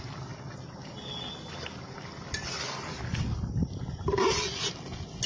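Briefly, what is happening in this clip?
Metal ladle stirring thick egg curry in a large aluminium pot, in a few separate scraping strokes.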